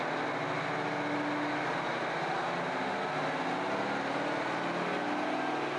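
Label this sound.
truck engine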